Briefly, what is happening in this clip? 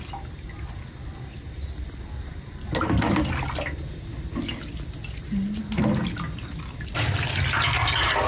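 Vegetables being washed by hand in a metal basin of water.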